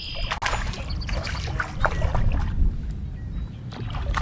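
Low wind rumble on the microphone aboard a small fishing boat, with light water sounds and scattered knocks against the boat. It swells loudest about two seconds in.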